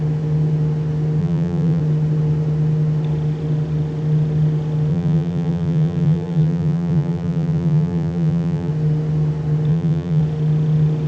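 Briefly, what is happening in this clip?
Steady low machine hum over a light hiss.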